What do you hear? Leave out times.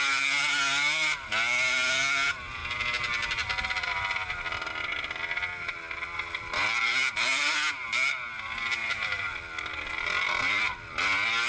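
Kawasaki KDX125 two-stroke single-cylinder engine heard from on board the bike, revving up and down repeatedly as it is ridden, its pitch climbing and falling, with several brief throttle cuts.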